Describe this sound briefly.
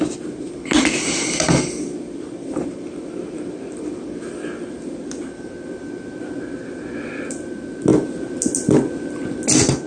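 A squeeze bottle of thick sauce being handled and squeezed onto fried chicken: a few short squirts and clicks.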